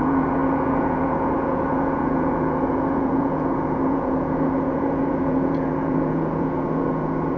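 Boeing 777-200's twin turbofan engines running at low taxi power: a steady whine of several held tones over a rushing noise, without rising or falling.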